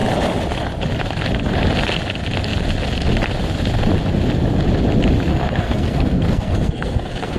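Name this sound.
skis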